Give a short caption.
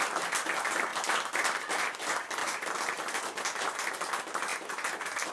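The band's last chord rings out and fades.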